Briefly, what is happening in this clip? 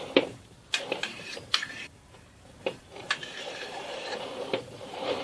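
A spoon spreading and smoothing cream inside a metal cake ring, in repeated scraping strokes with clinks against the metal.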